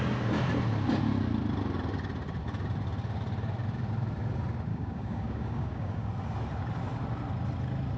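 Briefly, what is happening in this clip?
A steady, low engine drone with a few faint steady tones above it, running evenly throughout.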